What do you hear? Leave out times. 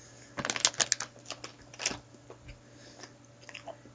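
Chewing of a Hostess chocolate chip mini muffin close to the microphone.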